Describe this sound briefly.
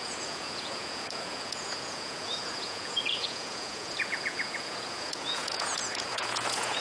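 Wild birds chirping and calling in short trills and quick clicky bursts over a steady high-pitched hum.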